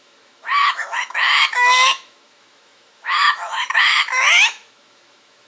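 Yellow-headed Amazon parrot talking in its sleep: two bouts of speech-like chatter, each about a second and a half long, with pitch sliding up and down.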